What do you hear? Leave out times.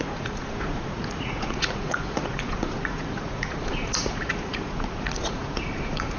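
Fingers picking apart an orange, pulling pith and membrane off the segments.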